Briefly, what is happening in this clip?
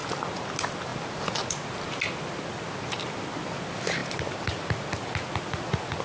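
A dog chewing something fed from the hand.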